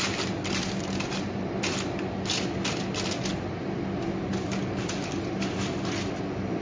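Aluminium foil crinkling and crackling in irregular spurts as hands rub seasoned whole fish laid on it, over a steady low hum.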